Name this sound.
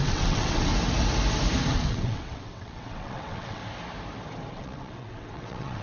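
car wash spray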